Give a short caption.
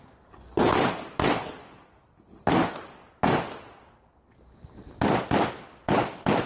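Rapid strings of 9mm pistol shots from a Glock 34 firing a USPSA stage.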